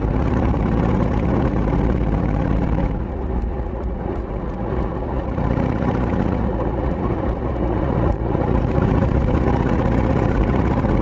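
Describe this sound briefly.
2000 Harley-Davidson Sportster 883's air-cooled Evolution V-twin running under way through tapered mufflers fitted with baffles.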